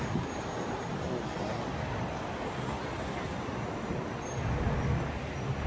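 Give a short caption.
Road traffic noise: a steady wash of passing cars and engines with a low rumble that swells and eases.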